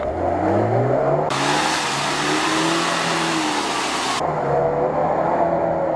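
Lada Niva 4x4 engine revving as it drives through deep mud, the pitch climbing over the first second or so and then held. From about one and a half to four and a half seconds in, a loud rushing hiss of splashing mud and water covers it, then cuts off suddenly.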